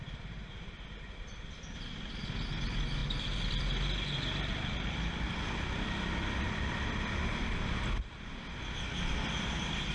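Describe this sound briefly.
Go-kart lapping an indoor track, heard from onboard: its drive note rises and falls through the corners over a heavy low rumble.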